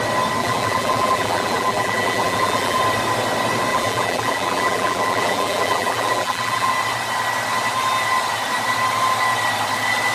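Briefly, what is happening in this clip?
An electric motor running steadily.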